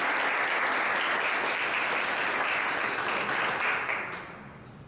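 Audience applauding, fading out about four and a half seconds in.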